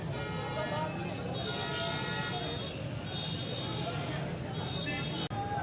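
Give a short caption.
A crowd of men shouting and talking over one another, with a vehicle horn sounding in two long steady blasts.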